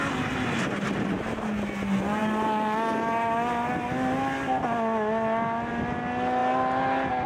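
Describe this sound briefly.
Honda Civic rally car's four-cylinder engine accelerating hard away from a standing start, its revs climbing through the gears.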